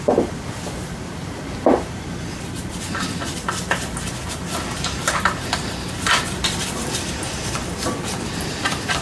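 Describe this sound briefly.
Scattered light clicks and taps of a brush and gloved fingers working against metal parts inside the arm casting of a Bernina 217 industrial sewing machine as it is cleaned out with solvent.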